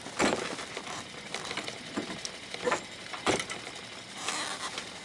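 Irregular light clicks and knocks, spaced about half a second to a second apart, with a short rustle near the end.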